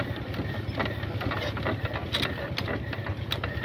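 Indian Petter-type diesel irrigation pump engine being turned over by hand while air is bled from its injector fuel line. It makes a steady low rumble with mechanical clicks about two to three times a second.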